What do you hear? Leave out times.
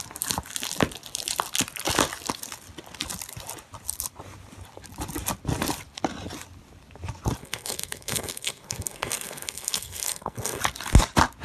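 Clear plastic shrink wrap being torn and peeled off a Blu-ray case, crinkling and crackling irregularly.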